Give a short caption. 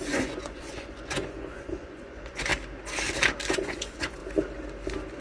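Hands handling stationery in plastic packaging: crinkling plastic sleeves with scattered light taps and clicks, over a faint steady hum.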